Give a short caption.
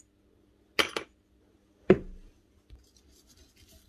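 Steel parts of a magnetic drill being handled and set down on a workbench during disassembly: scattered metal clinks and knocks.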